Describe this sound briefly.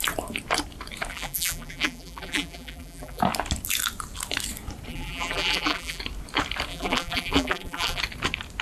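Close-miked eating of a layered chocolate cake with strawberries: wet chewing and crisp crunches, likely from its chocolate sheets, mixed with a wooden spoon scraping and clicking against a clear plastic cup. Sharp crackles and clicks come thick and fast all through, with short mouthy stretches between.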